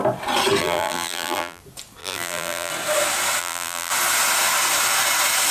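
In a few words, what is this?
power saw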